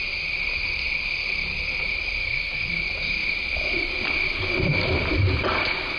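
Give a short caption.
Steady high-pitched drone of swamp insects.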